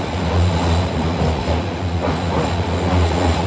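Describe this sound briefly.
Toei 12-600 series linear-motor subway train pulling out of the station.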